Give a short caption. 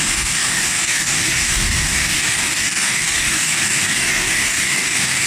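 Bigăr waterfall: water pouring off a rounded moss-covered stone as a sheet of many small streams and splashing steadily into the basin below. The splashing is a constant hiss with a low, uneven rumble underneath.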